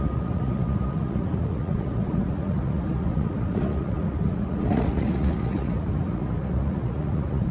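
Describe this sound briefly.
V/Line VLocity diesel railcars standing at the platform, their engines and equipment running in a steady drone with a constant hum and a thin high whine.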